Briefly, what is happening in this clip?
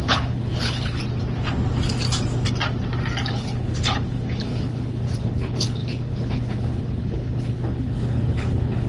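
Water dripping and splashing as a plastic gold-panning classifier of paydirt is dipped into and lifted out of a tub of muddy water.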